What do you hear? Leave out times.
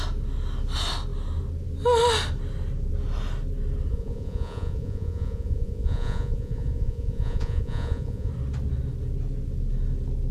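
A woman gasping and sobbing in short panicked breaths.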